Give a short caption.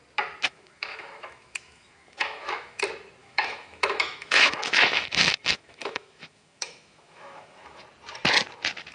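Irregular scrapes, clicks and knocks of a thin stick prodding along a tile floor under a wheeled speaker cabinet.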